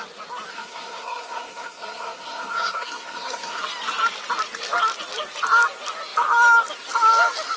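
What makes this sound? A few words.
geese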